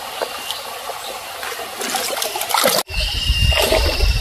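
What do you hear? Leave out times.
Water trickling.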